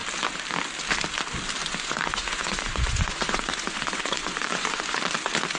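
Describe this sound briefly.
Steady rain falling, with a thick wash of many individual close drops. A few soft low bumps come through now and then.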